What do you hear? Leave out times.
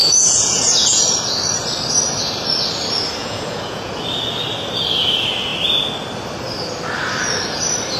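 Birds chirping and calling in short bursts, over the crisp crunch of a knife cutting cabbage and water spinach on a wooden board.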